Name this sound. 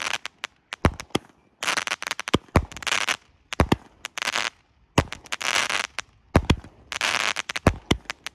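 firework cake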